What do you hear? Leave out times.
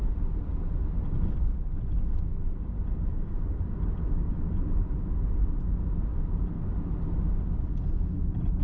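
Car driving on a town road, heard from inside the cabin: a steady low rumble of engine and tyres.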